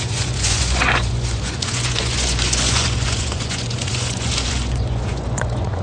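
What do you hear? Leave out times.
Plastic wrapping crinkling and rustling as it is handled and pulled off scooter parts, with scattered sharp clicks. A steady low rumble runs underneath.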